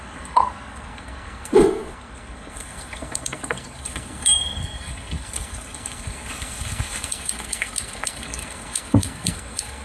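Scattered crackles and pops from chicken frying in a pan of hot oil over a wood fire. Two louder drip-like plops come about a half and one and a half seconds in.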